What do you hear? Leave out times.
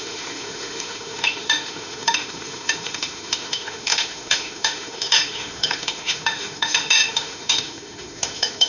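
Irregular sharp clicks and scrapes of a spoon working yogurt out of a plastic tub into an aluminium pressure-cooker pot, over a steady low sizzle of meat frying in the pot.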